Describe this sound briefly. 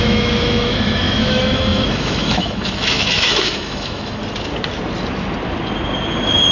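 DB class 294 (V90) diesel-hydraulic shunting locomotive running slowly over curved track and points. Its diesel engine rumbles steadily, and wheel flanges squeal in thin high tones.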